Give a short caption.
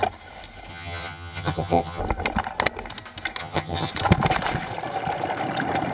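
Churning water and rising bubbles heard underwater, with many sharp clicks and pops, as a diver goes into the sea.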